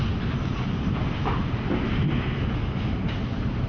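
Steady low rumble and hiss of a courtroom's room tone, with a few faint, brief sounds around the middle.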